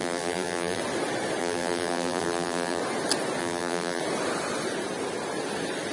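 Steady rush of a shallow, fast river running over small rapids, with one sharp click a little past the middle.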